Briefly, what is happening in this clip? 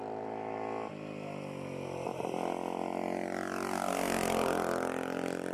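Racing motorcycle engines revving hard and passing at speed, their pitch climbing and falling as the bikes go through the gears and sweep by. The engine sound changes abruptly a few times.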